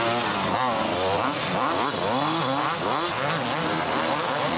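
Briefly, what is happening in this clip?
Several supercross motorcycles' two-stroke engines revving up and down together as the bikes race around the track.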